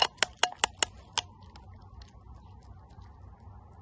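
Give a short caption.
A spoon clinking against a glass bowl in three quick runs of ticks while marinade is stirred and scooped out.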